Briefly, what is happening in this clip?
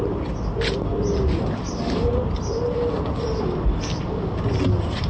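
A pigeon cooing faintly in repeated low, wavering phrases, with a few light clicks and taps.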